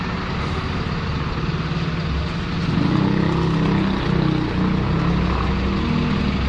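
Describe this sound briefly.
Town-centre road traffic with a double-decker bus engine running close by.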